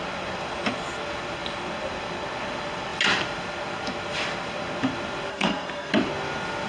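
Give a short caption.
Scattered clicks and knocks of hands working on plastic and metal car parts.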